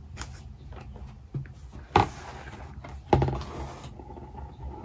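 Desk sounds from journaling: a few light knocks and taps of objects set down or handled, the loudest about two seconds in, and a brief rustle about a second later.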